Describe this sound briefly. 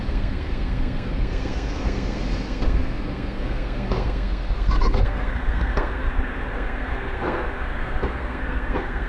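Steady background hiss and low hum from an open microphone.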